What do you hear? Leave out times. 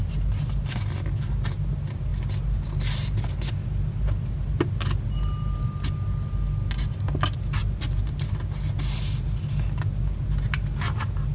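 A folded paper airplane handled and creased by hand: scattered soft paper rustles and crinkles with small clicks, over a steady low hum.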